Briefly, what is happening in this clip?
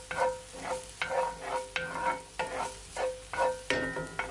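A wooden spatula stirs and scrapes chopped onion frying in oil in a dark skillet, over a steady sizzle.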